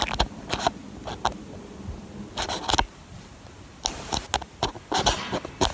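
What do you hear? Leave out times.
Close handling noise on a phone.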